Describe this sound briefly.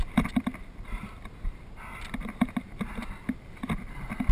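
Scrambling on a chained rock route: irregular knocks, scrapes and clinks of hands, gloves and boots on granite and fixed steel chains, heard close up.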